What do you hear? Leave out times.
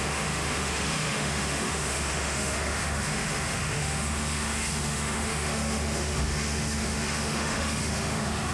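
Eurocopter EC145 rescue helicopter running on the pad with its rotor turning: a steady deep rotor and engine rumble under a high turbine whine.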